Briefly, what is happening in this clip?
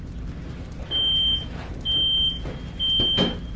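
Smoke alarm sounding its repeating pattern of three high, shrill beeps with short pauses between sets, set off by smoke in the kitchen. Scattered knocks and clatter come between the beeps.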